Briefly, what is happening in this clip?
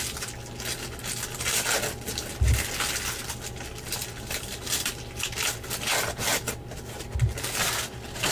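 Trading-card pack wrappers being torn open and crinkled while the cards are handled, in irregular crackles and rips, with a few brief low thumps.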